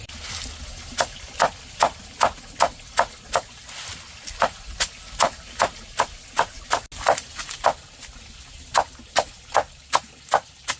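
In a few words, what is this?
cleaver chopping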